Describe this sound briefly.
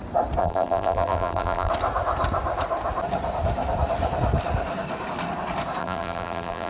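Model train locomotives running on garden railway track, with a steady rhythmic clatter of wheels and motors.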